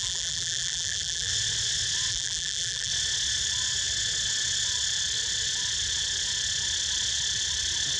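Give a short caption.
Cicadas droning in a steady, high chorus.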